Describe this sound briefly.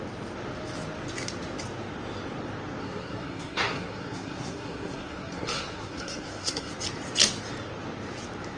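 Raw broiler chicken being cut by hand against a boti, a fixed curved blade, giving a few short sharp slicing and scraping sounds.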